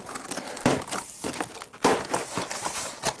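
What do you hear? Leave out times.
A cardboard box being opened by hand: four sharp snaps and knocks spread through it, with crackling and rustling of cardboard and packing between them.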